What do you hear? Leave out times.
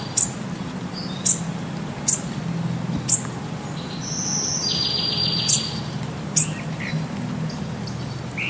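Birds chirping.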